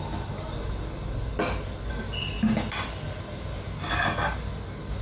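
Metal spoon clinking and scraping against a glass mixing bowl and ceramic bowls while ladling cake batter: a few sharp clinks between about one and a half and three seconds in, one with a short ring, then a softer scrape near the end.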